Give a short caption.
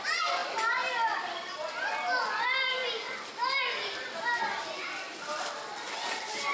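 Children playing and calling out, their high voices rising and falling in overlapping shouts with no clear words.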